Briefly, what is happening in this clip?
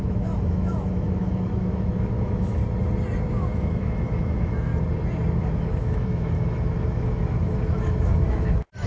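Coach interior while driving: a steady engine and road drone.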